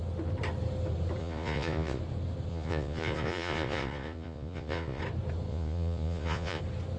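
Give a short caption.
Hyundai crawler excavator's diesel engine running steadily.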